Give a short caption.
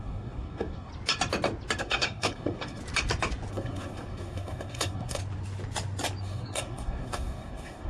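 Red clay bricks clinking and knocking against each other as they are picked from a stack and set in a row.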